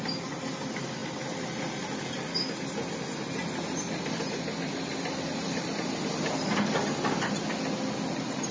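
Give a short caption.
Heavy-equipment diesel engine running steadily.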